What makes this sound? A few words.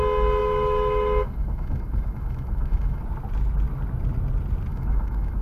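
car horn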